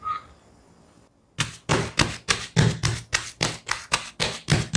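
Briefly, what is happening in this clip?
Hands patting and pressing a ball of risen bread dough flat on a marble counter.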